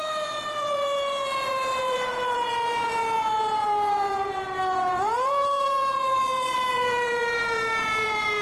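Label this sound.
fire truck siren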